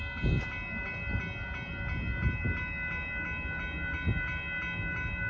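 Railroad crossing warning bells ringing in a steady repeating pattern, with the low rumble of the passing Amtrak Texas Eagle passenger train underneath.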